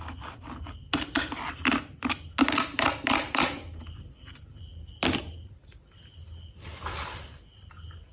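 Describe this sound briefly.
A plastic toy knife sawing back and forth across hollow plastic toy food on a plastic cutting board.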